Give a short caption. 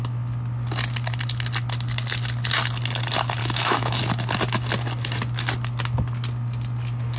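Plastic-foil trading-card pack wrappers of 2020 Topps baseball cards crinkling and tearing as they are handled and ripped open, in irregular clusters of crackles over a steady low hum.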